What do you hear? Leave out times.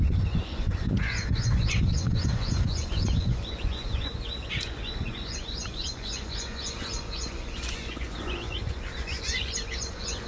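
Birds chirping in repeated short trains of quick high notes, with scattered softer peeps between them.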